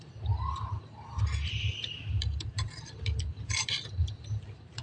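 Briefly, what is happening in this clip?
Forks and spoons clinking and scraping against china plates and bowls while people eat: a string of small, irregular clicks.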